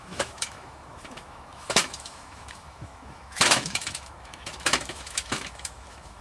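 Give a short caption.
Split firewood logs knocked together and set down onto a burning wood fire in a metal fire pit: a handful of sharp wooden knocks.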